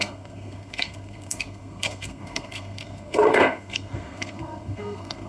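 Scattered small clicks and taps of hand tools and cable sleeving being handled at the wire ends of a light fitting, with one louder, longer handling sound about three and a half seconds in.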